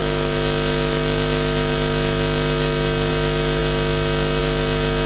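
Steady electrical mains hum in the audio: an even, unchanging buzz made of a low tone and a ladder of evenly spaced overtones.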